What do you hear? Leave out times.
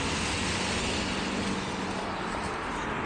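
City street traffic noise: a steady mix of passing vehicles with a constant low engine hum, and faint voices in the background.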